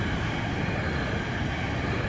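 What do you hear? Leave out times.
Container freight train's wagons rolling past on the rails.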